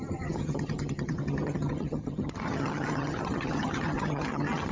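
Motorcycle engine running at low speed with a steady pulsing note. About two and a half seconds in there is a click, then wind rushes over the microphone as the bike picks up speed.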